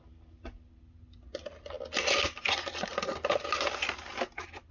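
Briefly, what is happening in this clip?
Action figure packaging being opened by hand.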